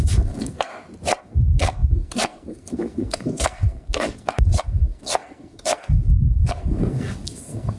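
Chef's knife dicing a red onion on a cutting board: quick knife strikes, each with a dull thud on the board, in several runs with short pauses between.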